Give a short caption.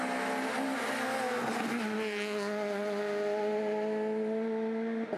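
Rally car engines at full throttle. First one car accelerates hard and shifts up through several gears.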